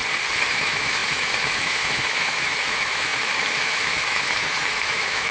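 Beef steak pieces frying with tomato and onion in a pan, a steady sizzle.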